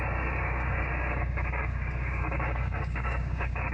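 Single-sideband receiver audio from a shortwave transceiver: a steady hiss of band noise cut off sharply above about 3 kHz, with weak, broken fragments of a distant station's signal coming through the noise in the second half.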